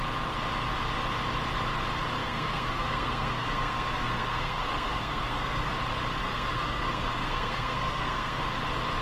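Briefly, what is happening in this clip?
Small Vortex electric fan running steadily: an even rush of moving air with a steady hum and a constant whine from the motor and blades.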